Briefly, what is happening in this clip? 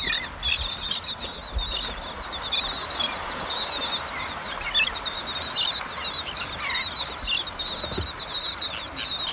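A large flock of seabirds calling, many short high calls overlapping in a steady chatter, with a few faint low gusts of wind on the microphone.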